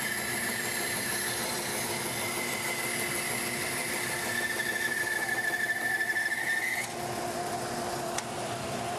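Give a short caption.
Laguna 1412 bandsaw cutting through a board.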